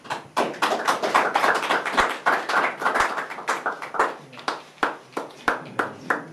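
A small crowd applauding, many separate hand claps heard close together, starting just under half a second in.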